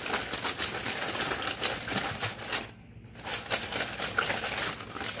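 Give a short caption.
Tarot cards being shuffled by hand: a quick run of light clicks and papery rustling.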